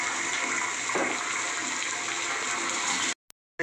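Steady sizzle of green chillies and peanuts frying in oil in a wide wok, being roasted for kharda. It cuts off abruptly about three seconds in, leaving a brief silence.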